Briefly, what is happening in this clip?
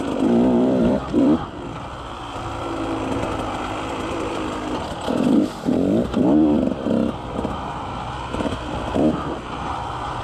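KTM 150 XCW single-cylinder two-stroke dirt bike engine, heard from the rider's seat, revving up and dropping back over and over as the throttle is worked on and off along a rough trail.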